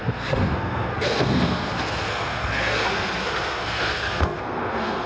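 R/C monster truck running and jumping on a concrete floor, its drivetrain and tyres making a steady noise, with a hard landing thud about half a second in and another about four and a half seconds in.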